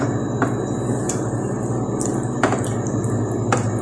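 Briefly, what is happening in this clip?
Silicone pastry brush basting roasted chicken pieces in a metal roasting tray: soft wet dabbing with scattered light clicks and taps against the pan, over a steady low hum.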